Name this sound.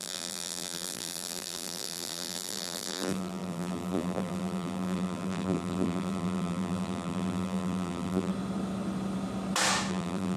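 welding; angle grinder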